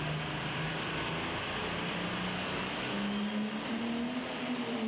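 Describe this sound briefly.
Turbocharged diesel super farm pulling tractor running hard under load, its engine pitch wavering up and down.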